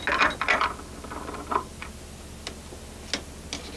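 Quarter-inch tape being threaded on a Nagra reel-to-reel tape recorder: a quick cluster of clicks and rattles of the reel and machine parts in the first second, then a few separate clicks.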